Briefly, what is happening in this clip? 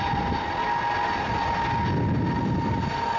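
Ilyushin Il-76-type four-engine jet transport taxiing, its turbofan engines running with a steady high whine over a broad rumble.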